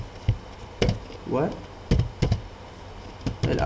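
Computer keyboard keystrokes: a handful of sharp, irregularly spaced key clicks as a short phrase is typed, the loudest about a second in.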